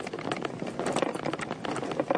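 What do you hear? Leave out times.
Jeep Wrangler driving over a rough, rocky trail: the engine runs steadily, with many knocks and rattles from the body and tyres jolting over rocks and branches.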